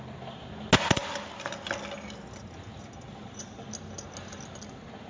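Pressed sheet-metal cup component set down hard on a hard surface: a sharp metallic clatter about half a second in with a second knock right after, then a few smaller rattles. Later come several light metallic ticks.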